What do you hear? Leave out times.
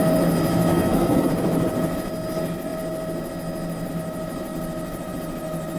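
Bell 206 JetRanger helicopter's Allison turboshaft turbine and rotors running, heard inside the cabin: a steady whine made of several held tones over a rushing noise.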